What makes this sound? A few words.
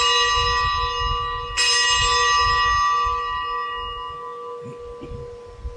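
bell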